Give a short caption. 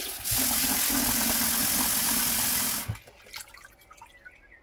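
Kitchen tap running into a glass bowl of dry African breadfruit (ukwa) seeds in a stainless-steel sink, filling it to wash out the sand.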